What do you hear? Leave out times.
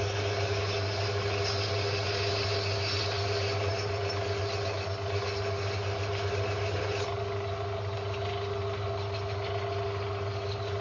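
A metal lathe running steadily with its motor humming, while a drill in the collet chuck cuts into a tool steel block fed on the milling slide.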